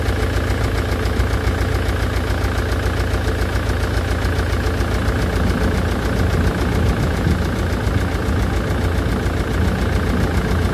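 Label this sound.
diesel engine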